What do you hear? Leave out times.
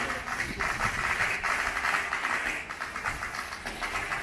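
Street procession noise: a crowd's voices with dense, rapid crackling, likely a string of firecrackers going off.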